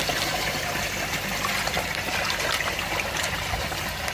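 Water trickling and running steadily, with scattered faint ticks.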